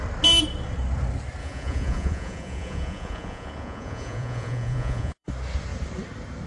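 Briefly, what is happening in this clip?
Street traffic rumbling past.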